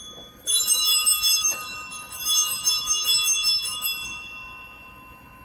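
Altar (sanctus) bell rung at the elevation of the chalice, marking the consecration of the wine. It is shaken in two rapid rounds of ringing, the first about half a second in and the second about two seconds in, and the ringing dies away toward the end.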